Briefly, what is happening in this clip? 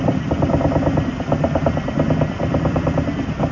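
Ashford e-Spinner electric spinning wheel's motor and flyer whirring steadily as dog hair is spun into yarn.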